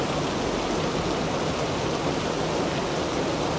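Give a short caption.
Steady, even rushing noise like heavy rain, heaviest in the low and middle range, with no separate events.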